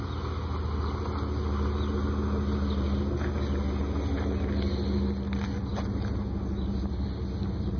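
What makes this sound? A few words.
engine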